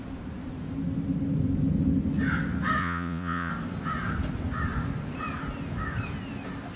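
A bird calling about eight times in quick succession from about two seconds in, with short falling chirps near the end, over a low steady drone.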